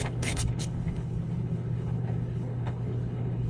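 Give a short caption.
Scattered metallic clicks and clinks of a hand wrench working bolts on an engine's coolant crossover tube, with hands rubbing against hoses and brackets. The clicks come in small clusters over a steady low hum.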